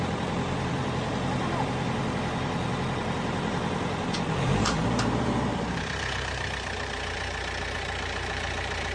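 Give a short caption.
Farm tractor's diesel engine running steadily while it drives the hydraulic tipper that lifts the trolley bed to dump its load of mud, with a few sharp knocks along the way.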